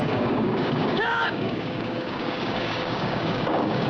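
Heavy rain squall with wind, a loud, steady rush of rain noise.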